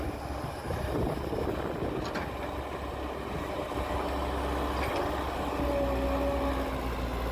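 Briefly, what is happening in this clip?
Diesel engines of heavy earthmoving machinery running under changing load, the engine note rising and falling.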